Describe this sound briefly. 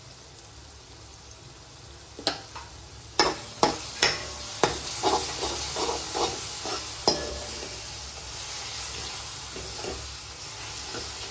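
Onion-tomato masala with a garlic, green chilli and coriander paste frying in a kadhai over a high flame, sizzling.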